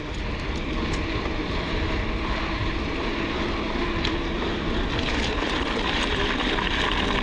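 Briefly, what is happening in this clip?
Wind rushing over the microphone of a bike-mounted action camera on a mountain bike ridden at speed, with a steady droning hum from the tyres rolling underneath.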